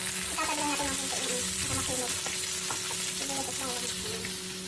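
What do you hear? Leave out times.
Chopped tomatoes, onions and bell peppers sizzling in hot oil in a wok as they are stirred with a wooden spatula.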